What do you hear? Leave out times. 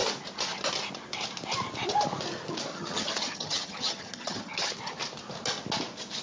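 Puppies' and a dog's claws clicking and pattering on a wood floor as they scamper and play.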